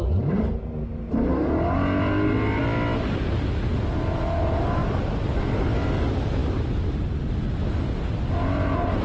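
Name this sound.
car engine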